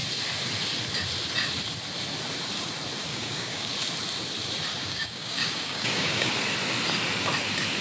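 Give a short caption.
Meat in sauce sizzling in an iron frying pan over a campfire, a steady loud hiss.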